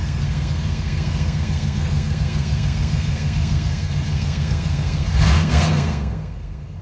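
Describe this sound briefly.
Ford 5.0 V8 swapped into a BMW E36, running at a steady idle.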